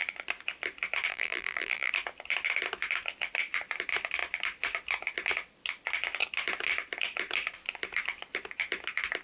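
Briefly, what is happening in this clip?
Continuous typing on a Monsgeek M1 mechanical keyboard with stock, factory-lubed KiiBOOM Topaz polycarbonate switches, a polycarbonate plate, lubed stabilizers and XDA-profile keycaps.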